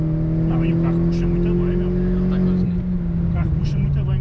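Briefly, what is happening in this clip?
Opel Corsa OPC's 1.6 turbo four-cylinder engine heard from inside the cabin with its exhaust cut-out open, pulling through the gears.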